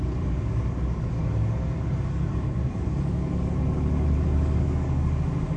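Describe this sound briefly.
Car driving.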